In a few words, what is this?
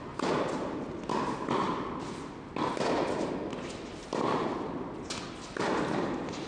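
tennis ball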